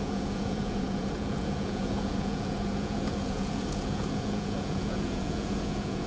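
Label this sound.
vehicle engine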